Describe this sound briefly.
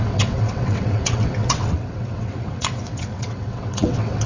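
Close-miked eating sounds.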